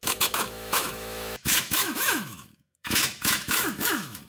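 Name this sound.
impact wrench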